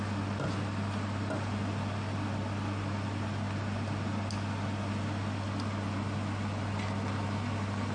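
Steady low mechanical hum, with a wooden spoon knocking twice against a metal frying pan of pasta during stirring, about a half and one and a half seconds in, and a faint tick near the middle.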